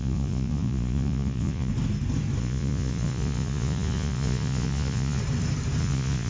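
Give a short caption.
Supercharged V8 of a 1993 Ford Mustang LX running at a steady idle.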